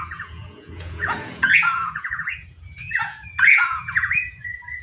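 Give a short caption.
White-rumped shama (murai batu) singing: a run of short, varied whistled phrases with brief pauses between them, and a few harsher notes mixed in.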